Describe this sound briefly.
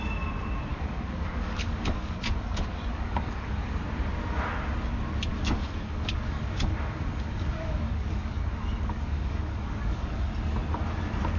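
Cleaver chopping crispy roast pork belly on a wooden chopping board: sharp knocks at irregular intervals.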